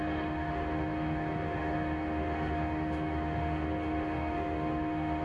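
Airbus A319 cabin noise during the climb after takeoff: the steady drone of the turbofan engines, with several fixed whining tones over a constant rush of air.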